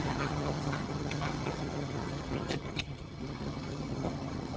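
Passengers walking off an airliner onto the jet bridge: a steady low rumble with footsteps and suitcase wheels rolling on the floor, and two sharp knocks close together a little before the three-second mark.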